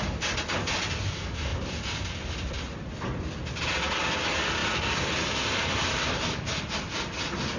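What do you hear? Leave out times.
Freight train of tank cars rolling slowly past on the rails: a steady rumble and rolling hiss of the wheels.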